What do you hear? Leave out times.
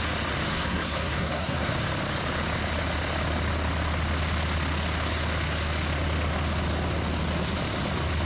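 Extra EA 300/LC aerobatic monoplane's six-cylinder Lycoming engine and propeller idling steadily as it taxis slowly on the ground.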